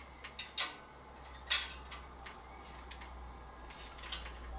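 Light metal clicks and taps as a bicycle fork and headset parts are fitted into the chrome frame's head tube, with one sharp click about one and a half seconds in, over a low steady hum.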